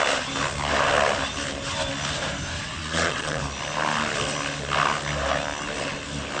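Main rotor of a Compass 6HV electric model helicopter flying hard 3D close by. The blade noise swells and fades about once a second as the collective pitch flips back and forth between positive and negative.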